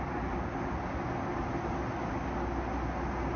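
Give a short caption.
Steady cabin noise inside a Boeing 757 airliner: an even, low rush of airflow and engines with a steady low hum beneath.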